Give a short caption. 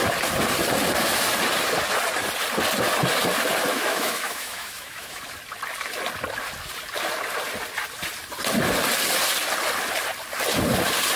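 Water splashing and sloshing in a shallow muddy pool as ducks splash about in it, swelling and fading.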